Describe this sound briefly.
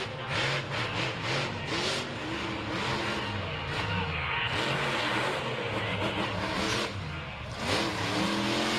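Monster truck supercharged V8 engines revving hard, their pitch climbing and dropping again and again.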